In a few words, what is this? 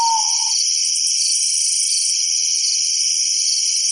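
owl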